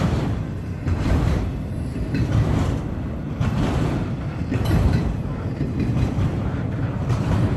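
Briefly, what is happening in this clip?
Freight train cars rolling past at speed: a steady low rumble of wheels on rail with a regular clickety-clack as the wheels cross rail joints.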